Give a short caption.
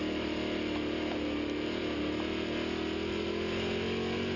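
A pack of Xtreme Stock race cars running laps of an oval.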